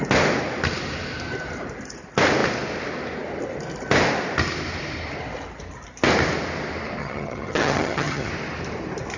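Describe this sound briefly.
Aerial fireworks bursting overhead.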